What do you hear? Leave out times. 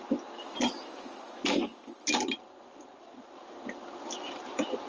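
Metal clinks and knocks of a brake caliper piston wind-back tool being fitted and turned against a rear caliper piston to screw it back in. Irregular sharp clicks.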